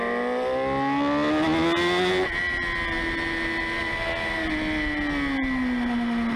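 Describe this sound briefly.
Motorcycle engine heard from a camera mounted on the bike, revving through the gears.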